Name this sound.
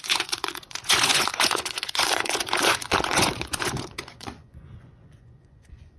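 card pack wrapper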